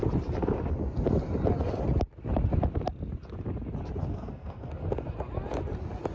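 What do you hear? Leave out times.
Wind rumbling on the microphone.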